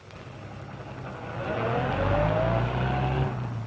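A 1930s taxicab's engine running, growing louder and rising in pitch as the cab accelerates, then cutting off abruptly near the end.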